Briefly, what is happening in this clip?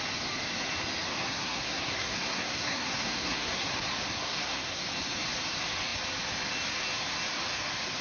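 Emirates Boeing 777's twin jet engines running at taxi power as the airliner taxis onto the runway.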